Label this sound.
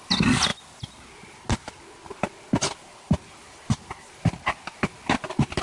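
horse hooves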